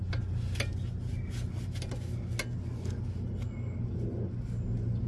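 A combination wrench loosening the brake hose fitting on a front brake caliper, with a handful of sharp, irregular metallic clicks over a steady low hum.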